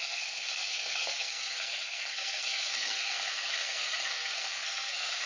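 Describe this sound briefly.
Raw chicken pieces sizzling and crackling in hot oil in a pan as more pieces go in, with a few faint knocks.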